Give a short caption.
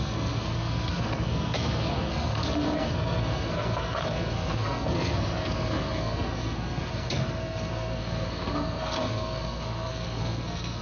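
JCB 3DX backhoe loader's diesel engine running steadily under load while the rear backhoe digs, with scattered sharp knocks and clanks as the bucket strikes earth and stones.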